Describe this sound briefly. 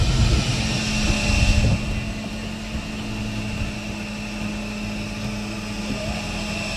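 Steady mechanical drone of a fishing boat's machinery, with a low hum and a thin high whine.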